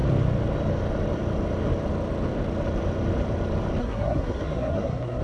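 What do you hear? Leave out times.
Freshly overhauled Yamaha Jupiter MX 135 single-cylinder four-stroke motorcycle engine running steadily while the bike is ridden, with road and wind noise underneath.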